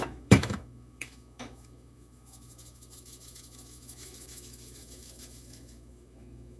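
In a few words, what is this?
seasoning bottle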